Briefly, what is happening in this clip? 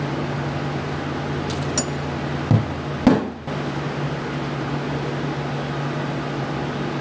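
Mallet strikes on a four-prong steel stitching chisel, punching stitch holes through a vegetable-tanned leather belt loop. Sharp knocks in two groups.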